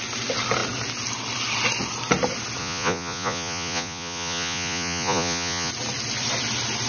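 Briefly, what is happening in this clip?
Chicken pieces sizzling steadily as they fry in oil in a pot, with a wooden spatula scraping and knocking against the pan now and then as they are stirred.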